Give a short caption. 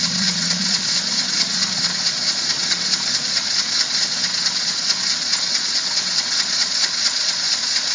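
Homemade scrap-built piston engine, a steam-engine design run on compressed air from a compressor, running steadily.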